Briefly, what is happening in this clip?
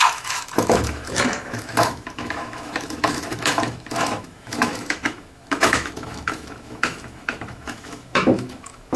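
Small metal screws, nuts and washers clicking and tapping against a 3D-printed plastic part as they are fitted by hand, in a long run of scattered ticks.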